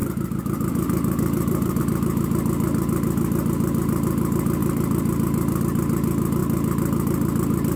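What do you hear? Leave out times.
Straight-piped Audi TT turbocharged four-cylinder, with a catless downpipe and no mufflers, running at a loud, steady idle at the exhaust tip.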